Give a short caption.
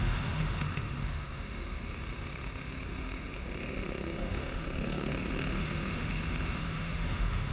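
A motor vehicle's engine running, its pitch shifting up and down several times, over a steady rush of wind and road noise.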